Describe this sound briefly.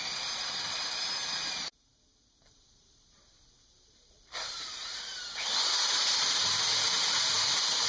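Handheld power tool grinding into a rock to carve it.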